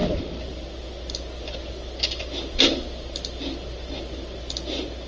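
Computer keyboard being used in short, sparse strokes of key taps and clicks while code is edited, with one sharper, louder click about two and a half seconds in.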